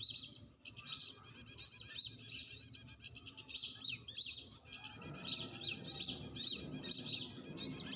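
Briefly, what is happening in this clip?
Dense, continuous chirping of small birds from a recorded bird-lure call (pikat) played through a small speaker to draw small birds to lime sticks.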